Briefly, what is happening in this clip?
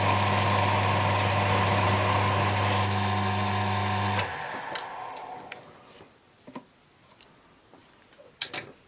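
Small lathe motor running with a steady hum while a hand-held cutting tool shapes a small wooden spike, the hiss of the cut coming and going in four passes.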